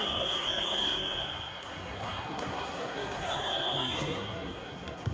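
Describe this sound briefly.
Indoor volleyball game in a large, echoing hall: players calling out to each other, a volleyball struck and bounced on the wooden court with several sharp thuds.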